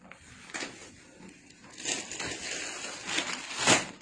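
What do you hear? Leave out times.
Clear plastic packaging rustling and crinkling as packaged clothing suits are handled.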